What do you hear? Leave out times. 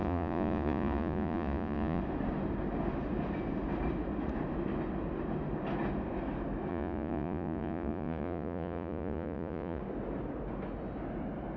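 Freight cars, covered hoppers and tank cars, rolling past on steel wheels with a clickety-clack over the rail, their rumble fading as the train pulls away.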